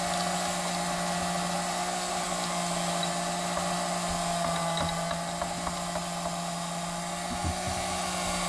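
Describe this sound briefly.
Sunbeam Mixmaster Model 7 stand mixer's electric motor driving a meat grinder / food chopper attachment through its power transfer unit while it chops carrots.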